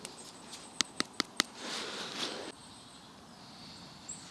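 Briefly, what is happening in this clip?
Four quick sharp clicks.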